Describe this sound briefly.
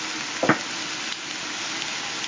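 Meat and kimchi sizzling in a stainless steel pan as a spatula stirs them.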